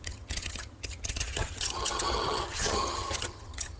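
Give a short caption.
A thin paper instruction booklet being opened and leafed through by hand: a scattered run of small paper flicks, rustles and soft swishes of turning pages.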